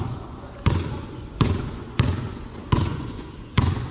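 Basketball being dribbled on a hard court floor: six sharp bounces a little under a second apart, each followed by a short echo.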